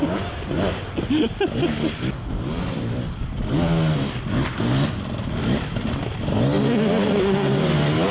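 Enduro dirt bike engine revving up and down in short blips as the bike picks its way over rocks and logs, with a few sharp knocks about a second in. The revs rise and hold loudest near the end as it climbs the rock section.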